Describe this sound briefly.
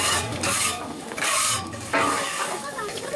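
Okonomiyaki frying on a hot flat-top griddle: sizzling.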